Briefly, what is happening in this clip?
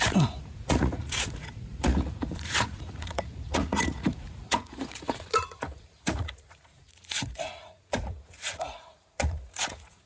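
A heavy cleaver chopping and shaving the green husk off a young coconut.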